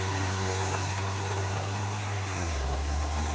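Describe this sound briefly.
Komatsu D51P crawler bulldozer's diesel engine running steadily as it pushes earth.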